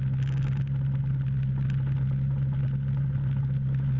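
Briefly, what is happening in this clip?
ATV engine running at a steady pace as the quad drives along a rough trail, with scattered clicks and rattles.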